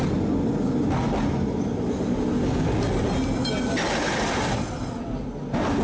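Old Melbourne tram running along its street tracks, heard from on board: a steady rumble of the car and its wheels on the rails with a few clacks, and a louder rush of noise a little past halfway.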